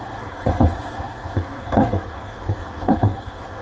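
A metal fork knocking and clinking against a frying pan while stirring food, with irregular knocks about twice a second. The loudest knock comes about two seconds in.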